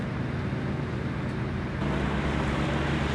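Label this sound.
truck engine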